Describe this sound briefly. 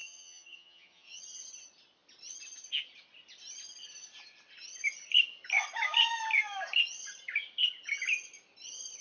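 Morning chorus of small songbirds: high chirps repeated rapidly and without pause.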